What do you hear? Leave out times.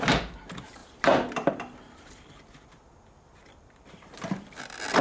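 Irregular knocks, scrapes and clatters of a car brake booster and the parts around it being handled and pushed into position against the firewall. A handful of sharper clunks stand out.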